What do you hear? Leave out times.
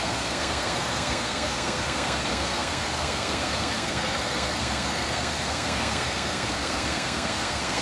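Waterfall in a mountain stream, rushing steadily, the water running high after rain.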